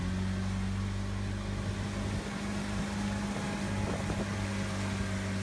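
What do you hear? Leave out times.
Motorboat engine running steadily at speed, a loud even hum, with wind rushing past.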